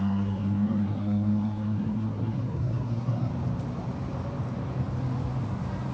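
Jet ski engine running with a steady low drone as the craft moves slowly over choppy river water.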